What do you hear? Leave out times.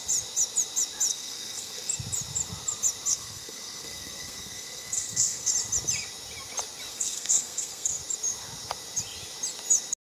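Flock of scarlet honeyeaters calling, many short high chirping notes in quick runs, over a faint steady high tone.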